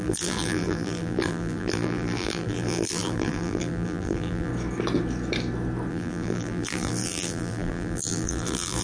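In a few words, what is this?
chewing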